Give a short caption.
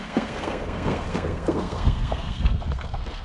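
A pony wading through shallow lake water.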